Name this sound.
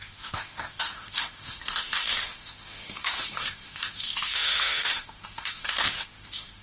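pouring water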